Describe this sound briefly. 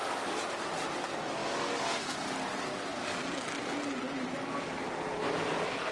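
A field of hobby stock race cars racing on a dirt oval, several engines running hard and passing by, their pitch rising and falling as they lift and accelerate.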